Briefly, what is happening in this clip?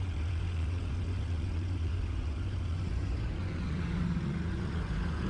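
Single-engine light aircraft's piston engine and propeller running at takeoff power through the takeoff roll and liftoff, a steady low drone with a rush of noise over it.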